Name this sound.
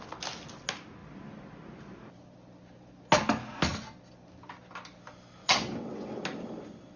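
tortilla chips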